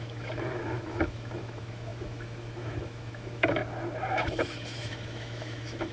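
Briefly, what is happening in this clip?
Water slapping and sloshing against a plastic kayak hull, with a steady low hum underneath. Several sharp knocks come at uneven intervals.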